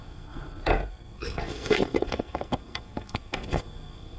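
Irregular light clicks and taps of a diamond-painting pen picking resin drills from a plastic tray and pressing them onto the sticky canvas, about a dozen in all, the sharpest about a second in.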